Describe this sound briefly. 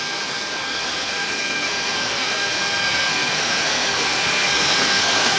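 Kawasaki P-1 patrol aircraft's turbofan engines droning steadily in the cabin: a rushing noise with two thin steady whining tones, growing gradually louder.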